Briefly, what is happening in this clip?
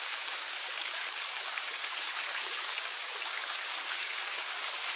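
Small garden waterfall spilling into a koi pond: a steady, even splashing rush of falling water, bright and hissy with little low rumble.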